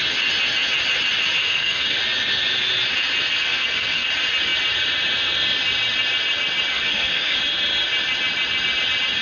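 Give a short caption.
A steady, high-pitched buzzing drone with a fast trill in it.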